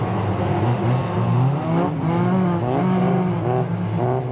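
Several racing cars' engines revving hard on a dirt track, their pitch rising and falling again and again as the drivers accelerate and lift through the corners.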